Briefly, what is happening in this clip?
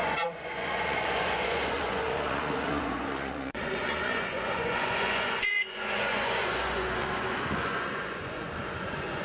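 Road vehicles driving past, a mini-truck and a bus, with engine and road noise and horns honking.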